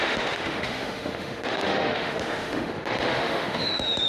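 Fireworks going off at close range: a continuous crackling with many sharp bangs at irregular intervals, and a high whistle sliding slightly down that starts near the end.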